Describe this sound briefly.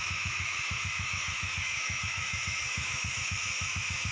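Honda Supra X 125's single-cylinder four-stroke engine idling steadily through its stainless-steel muffler, rebuilt after the old one rusted through.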